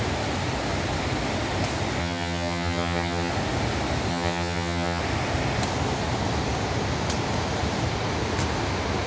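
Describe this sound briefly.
Rain-swollen forest river rushing over rocks: a steady noise of white water.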